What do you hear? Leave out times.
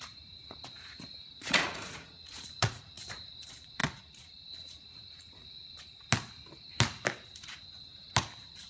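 Basketball bouncing on a concrete driveway as it is dribbled.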